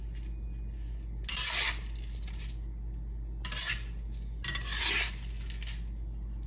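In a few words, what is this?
spatula in wok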